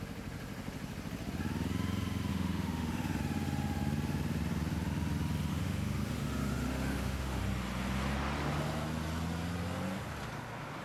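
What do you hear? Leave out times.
A Kawasaki Ninja 250R parallel twin with an r's gear Wyvern aftermarket muffler and a Honda CBR600RR inline four idle.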